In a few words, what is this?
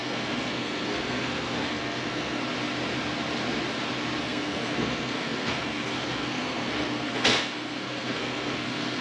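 fan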